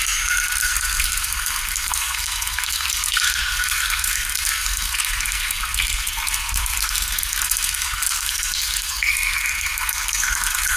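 Water drops falling into water: many irregular drips a second, some ringing as short high plinks, over a light trickling hiss.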